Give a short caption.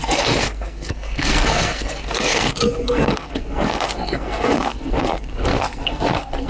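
A person biting and chewing a block of ice dipped in passion fruit pulp.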